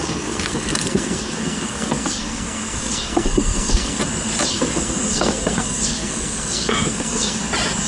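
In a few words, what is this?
scrap metal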